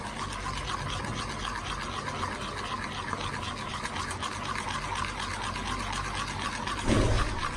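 Metal spoon stirring a thick creamy dressing in a bowl: a quick, continuous run of wet squelches and spoon scrapes and clicks against the bowl. A dull thump about six and a half seconds in is the loudest moment.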